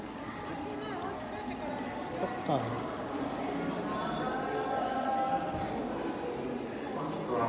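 Indistinct chatter of several voices in a cinema lobby, with footsteps and small clicks mixed in.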